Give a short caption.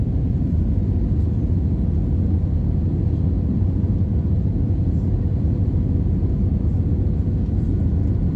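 Airbus A320 cabin noise heard from a window seat over the wing on approach: a loud, steady rumble of airflow and engines, with a faint steady hum above it.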